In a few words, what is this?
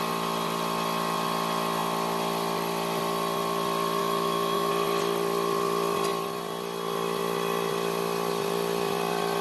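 drill brush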